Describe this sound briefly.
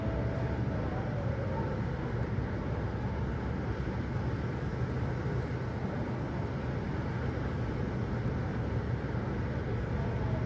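A steady low mechanical hum with a rushing noise.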